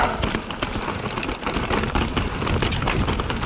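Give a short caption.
Mountain bike rolling over a rough stone-paved trail: tyres rumbling over rock, with constant rattling and clicking knocks from the bike as it crosses loose and uneven stones.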